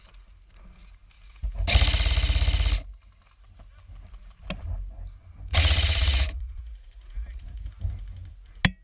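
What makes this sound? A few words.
airsoft gun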